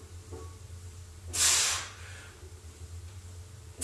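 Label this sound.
breathing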